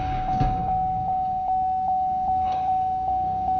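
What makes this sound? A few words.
warning chime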